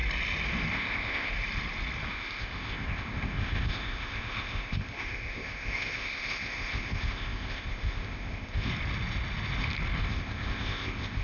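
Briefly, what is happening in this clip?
Choppy sea water sloshing and splashing around a sea kayak as it is paddled, with a low wind rumble on the microphone.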